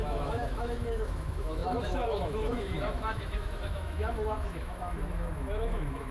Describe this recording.
standing next to a tall apartment building. a party taking place in one of the apartments. young people talking on the balcony. (sony d50)